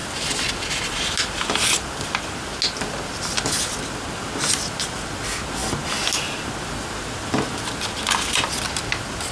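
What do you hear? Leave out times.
Origami paper being creased, unfolded and handled by hand on a wooden tabletop: irregular crisp paper rustles and snaps.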